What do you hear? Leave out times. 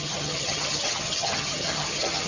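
Kitchen faucet running into a stainless steel sink.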